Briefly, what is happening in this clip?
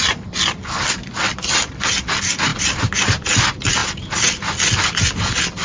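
Gloved hands working pointing tools over the mortar joints of a stone wall.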